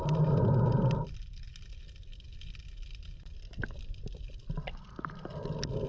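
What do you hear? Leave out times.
Underwater sound through a submerged camera while freediving: a steady low rumble with muffled gurgling that swells several times, and a few sharp clicks.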